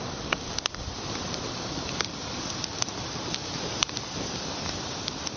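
Wood fire crackling, with scattered sharp pops and snaps over a steady hiss.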